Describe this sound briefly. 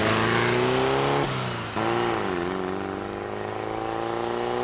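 Air-cooled flat-four engine of an early-1970s Volkswagen Beetle pulling away and accelerating.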